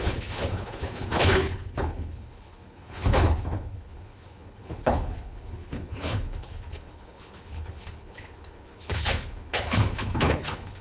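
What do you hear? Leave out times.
Steel roll cage tubes from a Wolfe Racecraft 25.5 cage kit knocking and scraping against the rest of the cage and the car's bare metal body as they are fitted, a string of irregular clanks and thumps.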